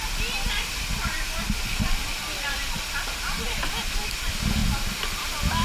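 Small birds chirping and calling in a walk-through aviary, many short, scattered chirps, over faint voices of people nearby and a low rumble.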